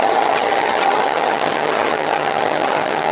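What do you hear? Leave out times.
O gauge three-rail model freight train rolling past, its wheels running on the metal track with a steady hum and light clicking over the rail joints.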